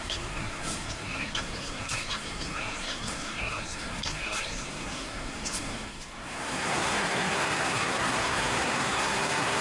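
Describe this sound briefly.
Birds chirping and calling in short repeated whistles over a soft outdoor hiss.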